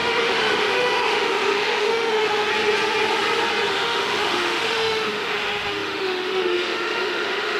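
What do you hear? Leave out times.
A pack of 600cc micro sprint cars lapping a dirt oval, their high-revving motorcycle engines blending into one steady, wavering wail.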